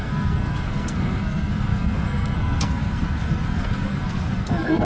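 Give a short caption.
Steady low rumble of cabin noise inside a Boeing 787-8 airliner taxiing to the gate, with a couple of faint clicks.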